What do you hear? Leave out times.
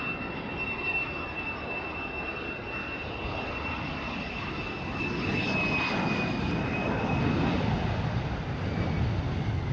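F-35 fighter jets on low landing approach, the single F135 turbofan making loud jet noise topped by a high whine.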